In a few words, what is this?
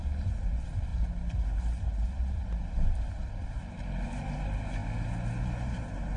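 car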